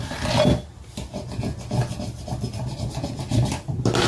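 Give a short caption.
Fingers and a plastic squeegee rubbing adhesive vinyl down onto a glitter-coated stainless tumbler, with scattered light taps and knocks as the cup is turned on a cutting mat.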